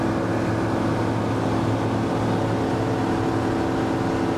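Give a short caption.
Kitfox light aircraft's engine and propeller droning steadily in cruise, heard inside the cabin.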